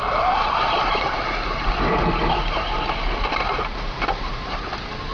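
Small electric motor and gears of a radio-controlled scale trail truck whining as it drives, the pitch rising and falling with the throttle, with a couple of sharp clicks from the truck on the gravel.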